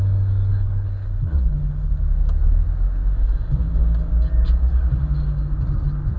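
Car audio system playing bass-heavy hip-hop loudly, its deep bass notes hitting hard and shifting pitch every second or so, with faint ticking beats above.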